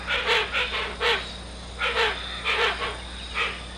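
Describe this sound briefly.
Hoatzin giving a series of about seventeen short, harsh, hissing calls, some in quick pairs, over a steady low hum.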